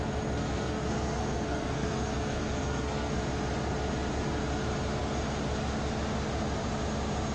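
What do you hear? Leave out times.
Steady engine-room din from running marine diesel machinery: an even, unbroken noise with a few faint steady hums.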